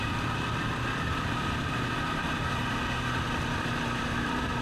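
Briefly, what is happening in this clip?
ATV engine running steadily as the quads drive through a shallow creek, its pitch shifting only slightly, under a steady hiss and splash of water thrown off the tyres.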